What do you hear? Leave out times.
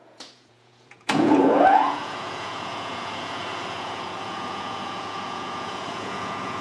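A few sharp metal clicks.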